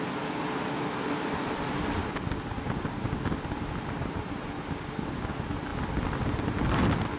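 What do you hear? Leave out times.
Wire rod rolling mill machinery running at the coil cooling conveyor.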